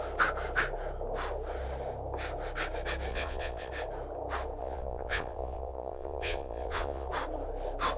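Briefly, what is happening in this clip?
A steady low droning ambience with many sharp, irregular clicks and crackles scattered over it.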